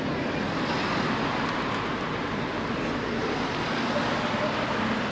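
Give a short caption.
Town street ambience.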